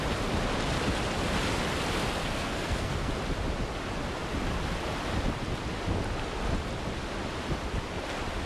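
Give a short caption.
Loud rushing whitewater of a river rapid heard from a kayak in the current, with wind noise on the microphone.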